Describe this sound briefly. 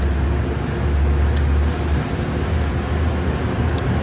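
Salt-mine shaft cage descending.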